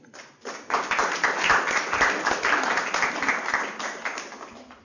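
Audience applauding: many hands clapping, building up about half a second in and dying away near the end.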